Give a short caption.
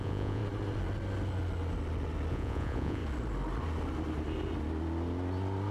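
Kawasaki ZX-10R's inline-four engine through an Akrapovic full-system exhaust, running at steady mid revs.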